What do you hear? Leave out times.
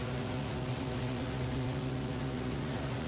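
Steady drone of a Cessna 180's six-cylinder engine and propeller in flight, holding one pitch throughout, with air rushing past.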